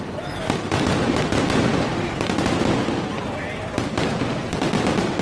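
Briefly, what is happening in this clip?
Aerial fireworks shells bursting overhead.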